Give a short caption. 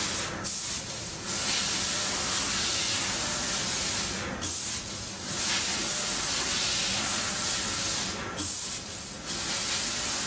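Fiber laser cutting machine cutting sheet steel, its cutting gas hissing loudly and steadily from the heads.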